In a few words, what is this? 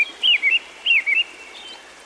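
bird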